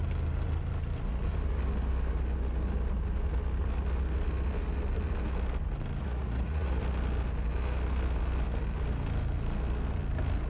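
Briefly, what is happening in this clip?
Motorbike engine running at a steady pace while it is ridden, a constant low hum.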